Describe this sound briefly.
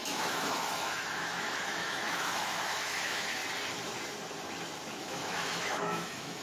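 Chicken pieces and spice paste sizzling steadily in a metal kadai while being stirred and turned with a metal spatula.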